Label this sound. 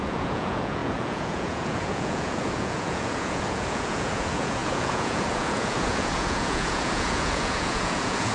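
ocean surf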